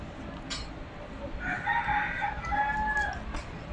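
A rooster crowing once in the background, beginning about one and a half seconds in and lasting nearly two seconds, ending on a held note that drops away. A single sharp click comes just before it.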